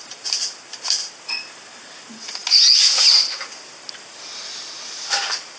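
Hobby servos in a 3D-printed robot arm whining and chattering as the arm swings up from the floor, with scattered clicks and the loudest burst about two and a half seconds in.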